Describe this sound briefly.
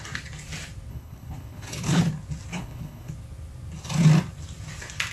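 A small blade slitting and scraping along the edge of a paper mailer envelope. There are several short scraping cuts.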